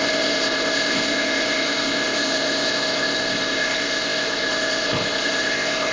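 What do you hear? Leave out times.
Milling machine spindle running with a steady whine while a small twist drill bores tap-drill holes for a 3 mm tap in an aluminium plate.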